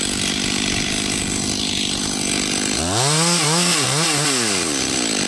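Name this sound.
chainsaw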